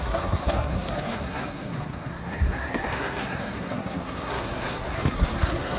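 Shoreline ambience: a steady wash of sea water with irregular low wind rumble on the microphone.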